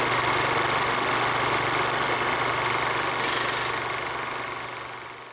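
A steady rushing, hiss-like noise with a low hum beneath it. It starts suddenly and fades out slowly over the last two seconds or so.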